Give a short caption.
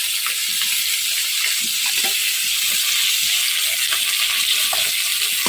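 Fish pieces frying in hot oil in a metal kadai, a steady sizzling hiss with small crackles, as a spatula turns them with light scrapes and taps against the pan.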